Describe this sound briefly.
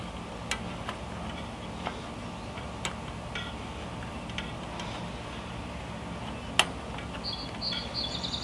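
Spoke wrench turning the metal spoke nipples of a bicycle wheel as the spokes are tightened.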